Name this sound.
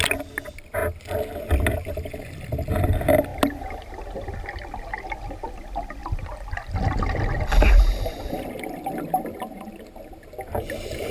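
scuba bubbles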